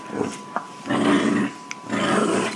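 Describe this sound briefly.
Small dog growling in play while wrestling with bare feet, a string of short growls with brief pauses between them.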